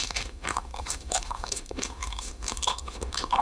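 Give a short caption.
Bubblegum being chewed, with many irregular sharp clicks and smacks throughout.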